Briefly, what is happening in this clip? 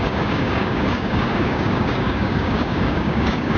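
Freight train of hopper wagons rolling past, its wheels clicking over the rail joints.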